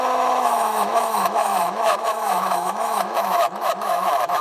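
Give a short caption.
Wood lathe spinning a bowl while a hand-held turning tool cuts the inside, with a continuous cutting hiss.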